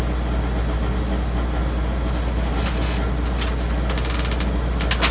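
Steady low hum under even background noise, with a few faint clicks in the second half as sauce is poured from a bottle.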